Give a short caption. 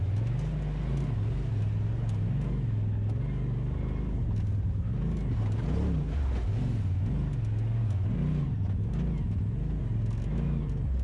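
Off-road vehicle's engine running on a trail ride, its note rising and falling over and over as the throttle is worked.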